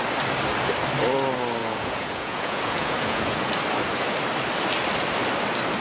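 Steady rush of rain and fast, swollen floodwater churning around a boat's hull against the river wall. About one and a half seconds in there is a short, falling voice-like call.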